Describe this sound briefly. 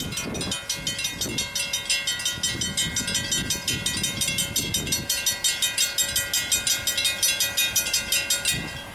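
A railroad crossing bell rings rapidly as an EMD F7 diesel locomotive passes over the grade crossing with a low rumble of engine and wheels.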